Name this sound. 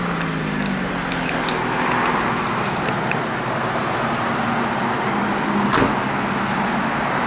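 car engine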